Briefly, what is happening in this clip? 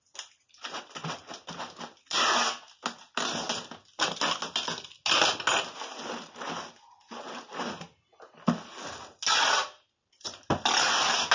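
Clear plastic packing tape being pulled off the roll and pressed and rubbed down onto a cardboard box, in repeated noisy bursts with short pauses between strips.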